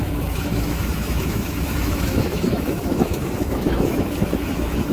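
Motorboat underway at sea: its engine running steadily under wind buffeting the microphone, with water rushing past.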